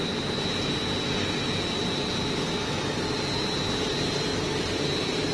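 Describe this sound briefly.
Self-cleaning sludge dewatering screw press and its geared drive motors running, a steady machine hum under a wash of noise.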